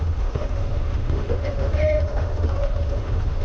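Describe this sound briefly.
Mountain bike descending a rocky, loose-stone trail, heard through a camera mounted on the bike: a constant low rumble of wind and vibration.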